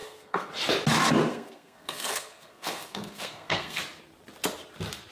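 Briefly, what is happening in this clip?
Steel taping knife scraping setting-type joint compound (Sheetrock 90 hot mud) out of a plastic bucket and off a mud hawk, and spreading it onto a drywall seam.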